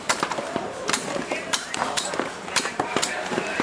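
A large knife chopping into coconuts: sharp, hard strikes, about eight in all, coming roughly every half second at an uneven pace. Voices murmur underneath.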